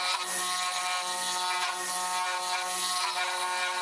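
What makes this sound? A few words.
CNC router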